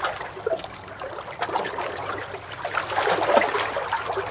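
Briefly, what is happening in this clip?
Small waves lapping against the hull of a wooden rowing boat.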